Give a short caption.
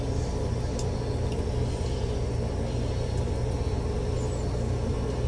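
A steady low rumble and hum of background noise that holds even throughout.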